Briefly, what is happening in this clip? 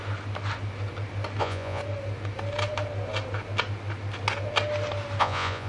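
A craft knife blade cutting slowly through corrugated cardboard along a circle, making irregular short clicks and scratches. A steady low hum runs underneath, with faint wavering tones in the background.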